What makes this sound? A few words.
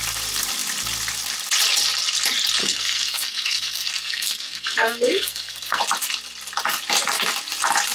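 frying food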